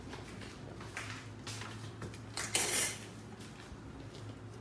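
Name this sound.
door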